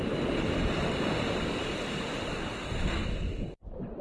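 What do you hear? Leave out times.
Surf washing on a beach with wind buffeting the microphone.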